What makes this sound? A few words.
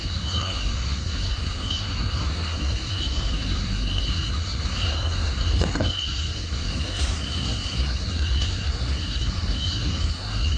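insect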